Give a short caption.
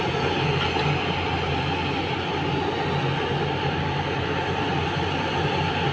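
Heavy diesel engines running in a steady drone as a SANY crawler excavator digs soil and loads it into a tipper truck, heard from inside a truck cab.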